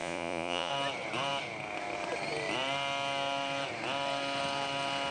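Radio-controlled buggy revving: quick blips up and down in pitch about a second in, then held at a steady high pitch for about a second, twice over.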